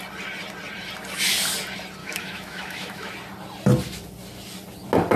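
Spatula stirring cream sauce in a pan, soft swishing with a low steady hum beneath. A sharp knock comes about four seconds in, and a short, louder burst of sound just before the end.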